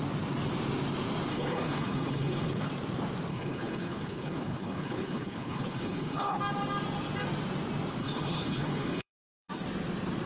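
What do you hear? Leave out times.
Dense street traffic of motorbikes, scooters and cars running close by.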